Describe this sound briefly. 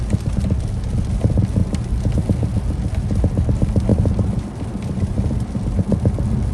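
Road noise heard inside a car driving on a wet road: a steady low rumble with many small, irregular taps.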